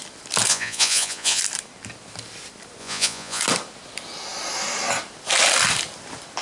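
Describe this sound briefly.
Plastic and paper packaging crinkling and rustling in irregular bursts, with light clicks and knocks, as items are taken out of a box and set down.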